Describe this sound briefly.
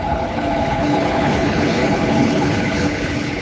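An electric locomotive hauling an intermodal freight train of truck trailers on pocket wagons approaches and passes.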